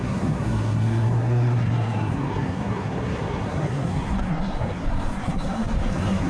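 Steady city traffic noise: a low hum under an even hiss, swelling louder with low thuds about four and a half seconds in.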